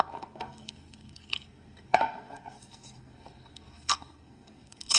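Plastic syringe knocking and scraping against a plastic measuring beaker as thick gel mixture is drawn up into it: a few sharp clicks spaced about a second or two apart, with soft scraping between.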